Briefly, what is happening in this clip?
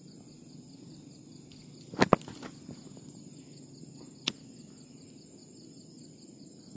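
Campfire at night with insects chirring steadily and a few sharp pops from the burning wood.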